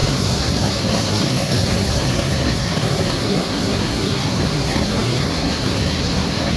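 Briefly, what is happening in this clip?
Muddy floodwater pouring out of culverts and rushing down a walled channel: a loud, steady rush of water.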